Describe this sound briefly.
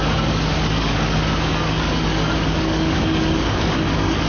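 A truck-mounted leaf vacuum and several backpack leaf blowers running at once: a steady, loud engine din, with engine pitches rising and falling as the blowers are throttled up and down.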